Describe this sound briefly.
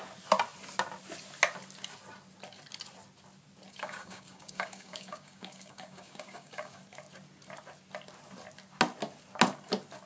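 Dog's nose and paws knocking and shifting the top of a round treat-puzzle board.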